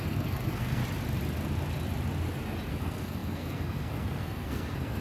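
Steady low rumble of road traffic, a busy street's background noise.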